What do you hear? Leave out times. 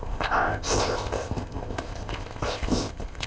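Close-up eating sounds: biting into and chewing braised pig's trotter, soft skin and meat pulled from the bone in irregular wet bites.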